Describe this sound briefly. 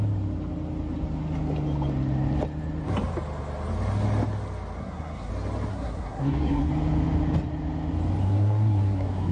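Supercharged 6.2-litre V8 of a Ram 1500 TRX pickup running under load and revving.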